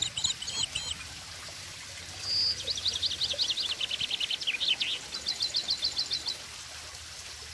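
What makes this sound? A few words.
bird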